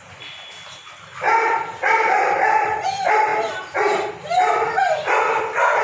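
Labrador retriever giving a run of high, drawn-out whining barks, about two a second, starting about a second in.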